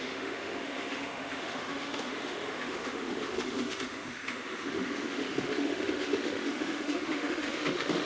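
Hornby West Country/Battle of Britain class OO-gauge model steam locomotive running round a model railway loop: a steady electric motor hum with scattered light clicks from the wheels on the track.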